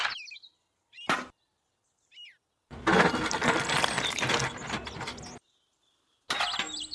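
Short cut-together bits of a miniature build: a little scraping, a few bird chirps in the gaps, then about two and a half seconds of noisy sloshing and rattling as a toy cement mixer drum tips wet cement into a small metal bucket.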